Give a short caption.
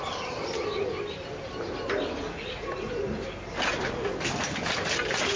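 Birds calling in a poultry yard.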